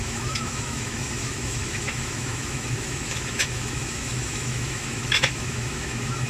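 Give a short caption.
Minced garlic sizzling gently in cooking oil in a stainless wok as it is sautéed and stirred with a nylon spatula, with a few short clicks of the spatula against the pan. A steady low hum runs underneath.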